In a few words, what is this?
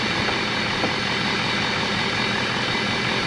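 engine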